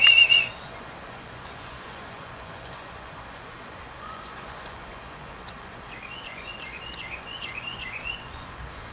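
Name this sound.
whistle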